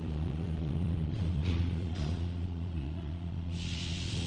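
Paris Metro Line 1 train standing at the platform with its doors closing, over a steady low rumble. Short soft hisses come partway through, then a loud hiss starts near the end.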